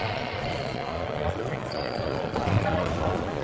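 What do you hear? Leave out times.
Basketball game sounds in a large gymnasium: a ball bouncing on the wooden court, with players' and spectators' voices echoing through the hall.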